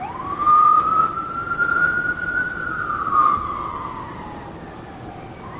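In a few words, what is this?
siren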